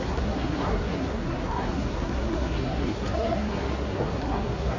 Poznan, Golecin district, at Rusalka lake - water outlet
recording at a concrete structure - a housing for a large water outlet. water from the lake drains at that place. the gush of water was recorded at the back of the structure thus it sounds as if it was low pass filtered. it creates nice, full drone that spreads around the area. also voices of nearby strollers, runners, bikes, playing kids, trains and myriads of birds.